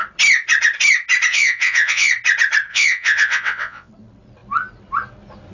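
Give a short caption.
Grey francolin (teetar) calling: a few short single chirps.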